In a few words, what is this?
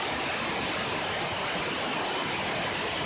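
jet engine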